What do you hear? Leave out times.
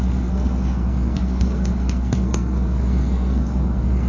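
Steady low background hum with no speech.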